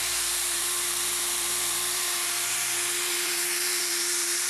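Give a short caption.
Handheld electric plunge router running at full speed and cutting aluminium profile.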